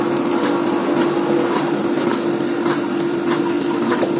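Hand squishing and kneading a soft mixture of soaked sago and mashed potato in a stainless steel bowl, with faint scattered light ticks, over a steady hum.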